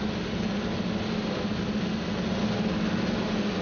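Steady drone of a piston aircraft engine, a strong low hum over a rushing noise.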